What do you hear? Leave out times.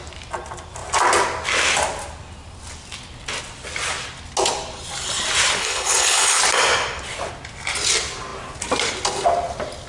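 Workshop handling sounds: scattered knocks, clicks and scrapes around a stack of wooden slabs.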